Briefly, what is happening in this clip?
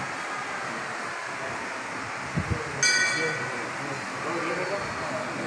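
Hindu temple bells struck by hand.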